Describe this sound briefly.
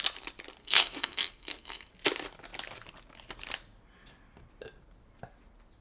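Foil Pokémon booster pack wrapper being torn open and crinkled.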